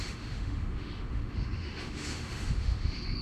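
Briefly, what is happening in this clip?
Small birds chirping again and again, short high calls, over wind buffeting the microphone with a steady low rumble that swells now and then.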